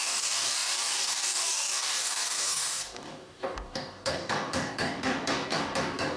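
A gas welding torch hisses steadily and cuts off suddenly about two and a half seconds in. Then a hand hammer strikes a red-hot low-carbon steel rose petal clamped in a vise, in quick ringing blows, about four a second.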